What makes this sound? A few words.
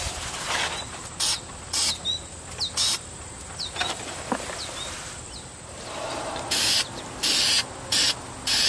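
spray can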